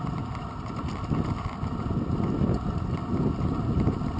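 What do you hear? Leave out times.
Wind buffeting and road rumble on a handlebar-mounted GoPro Hero 2's microphone as a bicycle rolls along a paved path, a steady fluctuating low rumble.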